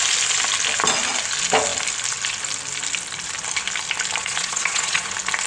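Breadcrumbed stuffed chillies deep-frying in hot oil: a steady sizzle full of small crackles. Two light knocks come about one and one and a half seconds in.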